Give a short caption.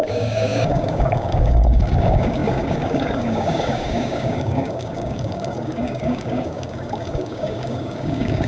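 Scuba diver's exhaled breath bubbling out of the regulator, heard underwater through the camera housing.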